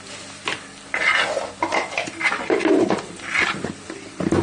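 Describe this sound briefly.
Metal spoon scraping and clicking against an earthenware clay pot while mixing chopped shallots and spices, in short irregular strokes.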